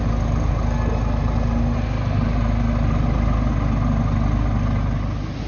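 Scania R540's V8 diesel engine idling steadily while the truck stands still, a low even hum with no revving. The sound drops off abruptly about five and a half seconds in.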